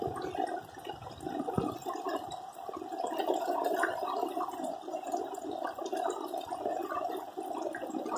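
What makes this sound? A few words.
water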